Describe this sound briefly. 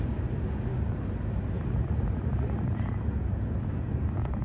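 Steady low rumble of a loaded CSX coal train's cars rolling away down the track.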